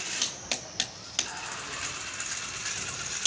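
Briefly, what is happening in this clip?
Homemade remote-control truck driving, its DC gear motor and homemade gearbox running with a clattering rattle and many irregular clicks.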